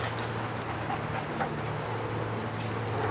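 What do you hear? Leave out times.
Dogs playing rough together, giving short whimpers and yips among scattered sharp clicks and scuffles.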